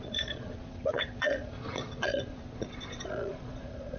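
A person gulping a drink from a glass: about six short, sharp swallows in the first three seconds, close to the microphone.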